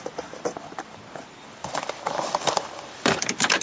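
Small clicks and soft rustling of the camera being handled inside a car cabin, with a louder burst of rustling about three and a half seconds in.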